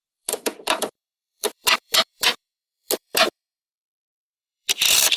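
Small magnetic balls snapping together: about ten sharp clicks in pairs and small groups, then, about four and a half seconds in, a dense rattling scrape of many balls.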